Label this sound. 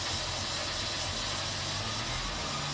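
boat engine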